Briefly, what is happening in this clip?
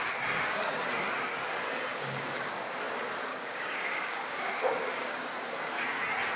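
Electric 1/10-scale touring cars with 17.5-turn brushless motors lapping a track. Their high motor whines rise and fall again and again as they accelerate and brake through the corners.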